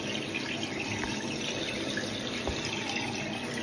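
Water running steadily in a small tiled bathroom.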